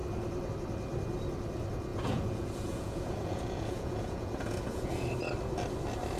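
Interior of a JR 113 series electric train car: a steady mechanical hum, broken by one sharp knock about two seconds in and a smaller clatter a few seconds later.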